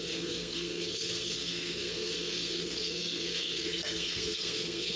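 Small kitchen knife peeling the skin off cooked chayote held in the hand: faint soft scraping sounds over a steady low hum, with one light click about four seconds in.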